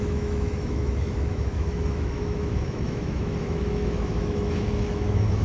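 New Intercity Fleet Mariyung electric double-deck train making a steady low rumble with a continuous hum as it runs slowly at the platform. The hum drops out shortly before the end.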